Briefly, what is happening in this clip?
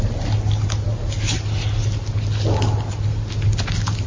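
Slime being kneaded and stretched by hand: a slime blended from putty slime and store-bought slime. It gives faint sticky clicks and pops scattered irregularly over a steady low hum.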